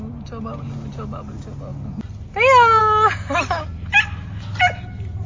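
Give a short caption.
A dog whining and yipping in excitement.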